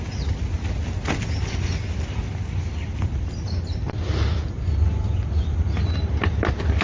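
Low wind rumble on the microphone with faint rustling as a cloth sack is shaken out at ground level. A few sharp, loud clicks come close together about six seconds in.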